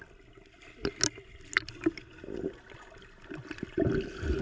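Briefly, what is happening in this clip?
Water recorded with the microphone underwater.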